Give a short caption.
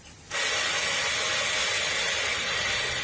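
Coffee grinder running steadily, grinding beans into a portafilter.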